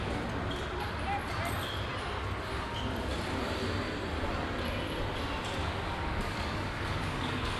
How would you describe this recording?
Inside a tent construction with several different coin game machines. The sound of game machines - fun for money. international city scapes - topographic field recordings and social ambiences